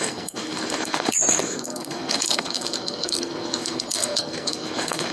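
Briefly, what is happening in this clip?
Irregular metallic clicks and clinks of a hand tool on a 10 mm mounting nut as it is worked off the secondary air injection pump of a VW 1.8T engine.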